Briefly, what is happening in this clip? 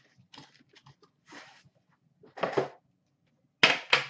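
Irregular clicks, knocks and short rustles of a 2013-14 Upper Deck The Cup hockey card box being unpacked by hand: the cardboard carton and its black inner box handled, opened and set down.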